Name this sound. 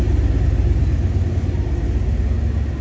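engine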